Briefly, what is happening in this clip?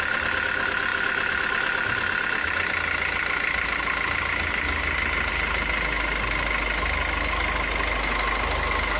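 Sawmill's belt-driven diesel engine running steadily.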